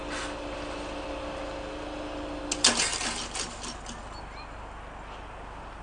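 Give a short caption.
Railway level crossing's warning tone sounding steadily while the barriers lower.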